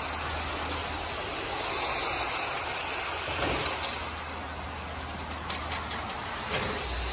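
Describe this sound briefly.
Peterbilt 320 garbage truck's natural-gas engine running steadily as its Amrep HX-450 automated side-loader arm reaches out, grabs and lifts a recycling cart. Several sharp clunks are heard along the way.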